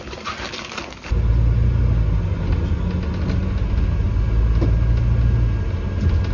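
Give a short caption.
Rustling, scraping and clicking as a tablet case and a backpack are handled and packed, with a zip.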